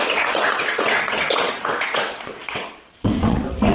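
Small audience applauding, the clapping thinning out and fading over the first two or three seconds, then a sudden low rumble near the end.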